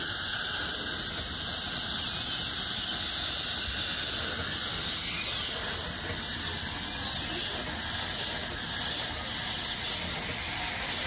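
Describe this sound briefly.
High-speed dental air-turbine drill with water spray cutting the upper front teeth, a steady high hiss with a thin whine, mixed with the hiss of the suction tube drawing off the spray.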